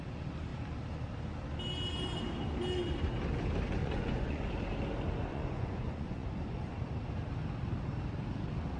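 Steady low outdoor rumble, with two short high-pitched squeals about one and a half and two and a half seconds in.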